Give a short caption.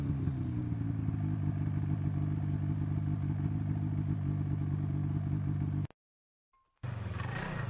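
Snowmobile engines in several separate recordings joined back to back. The first engine's pitch falls and settles into a steady run.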